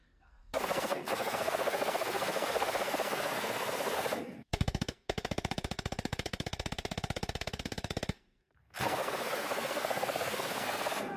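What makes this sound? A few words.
machine gun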